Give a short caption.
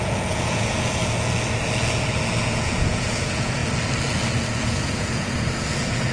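A tractor pulling a John Deere 7721 pull-type combine through wheat: a steady engine drone mixed with the combine's threshing machinery running under load.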